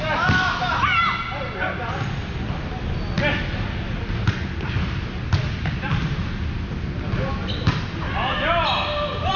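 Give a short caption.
Indoor volleyball play in a large, echoing gym: repeated sharp smacks of hands hitting the ball and the ball bouncing on the hardwood floor, with players' indistinct calls and chatter. A steady low hum of the hall runs underneath.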